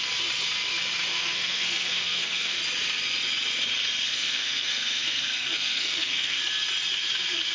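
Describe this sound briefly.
Homemade band sawmill, a bandsaw blade driven by a 2-horsepower DC motor, running steadily through wood: a loud, even, rushing hiss that holds without a break.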